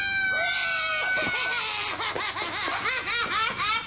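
A child's tantrum: one long, high-pitched scream held for nearly two seconds, then rapid, repeated rising-and-falling wailing cries.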